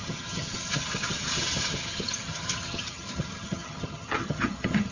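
Water poured from a plastic jug into a hot wok of simmering adobo, hissing and sizzling as it hits the sauce; water added to tenderize the meat. A few sharp knocks near the end.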